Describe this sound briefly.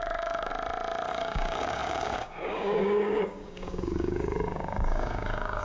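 Spotted hyena growling, a rough, drawn-out vocal sound in three long runs with two short breaks; in the last run the pitch rises.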